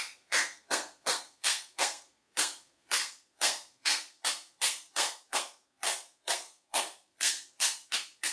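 Hand clapping as part of a qigong routine: about two dozen sharp claps, two to three a second, coming faster near the end.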